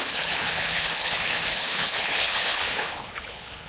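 Twin electric jet pump drives on a home-built jet board running in the water, their nozzles throwing out a rush of churned water and spray. The rush starts suddenly and dies down about three seconds in.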